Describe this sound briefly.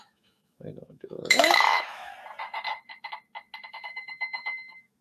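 A small sphere magnet clinking against a glass cup as it is set into the coil, each knock ringing with a glassy tone.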